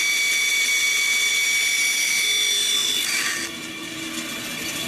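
Bandsaw blade cutting through a small block of wood, a loud, steady high-pitched whine. About three and a half seconds in the cutting noise drops away and the saw runs on with a lower, quieter hum.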